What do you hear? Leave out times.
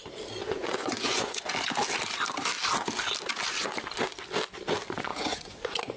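Close-miked crunching and chewing of powdery ice mixed with matcha powder: a dense run of fine crackling crunches. A metal spoon scrapes and scoops the ice in a plastic tub.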